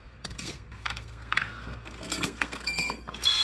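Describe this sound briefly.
Power drill running in two bursts as a plywood handcart is taken apart.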